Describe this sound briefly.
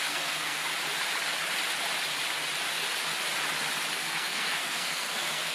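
Running water of a stream: a steady, even rush with no breaks.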